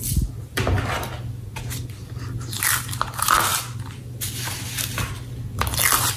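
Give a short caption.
Soft clay handled from plastic piping bags and pressed by fingers into a plastic plate mold: irregular bursts of crinkling plastic and sticky squishing.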